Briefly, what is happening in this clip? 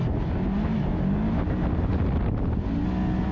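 Polaris RZR side-by-side's engine revving in repeated surges, its pitch climbing and dropping as the throttle comes on and off, over a steady rush of ride noise.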